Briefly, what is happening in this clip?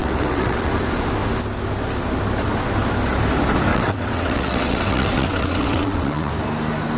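Street traffic: a steady low rumble of vehicle engines and tyres with a few held engine hums, changing abruptly a few times.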